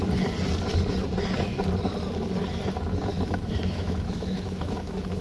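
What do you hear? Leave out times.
Riding noise picked up by a camera on a mountain bike: steady wind rumble on the microphone, with tyres rolling over wet, muddy ground.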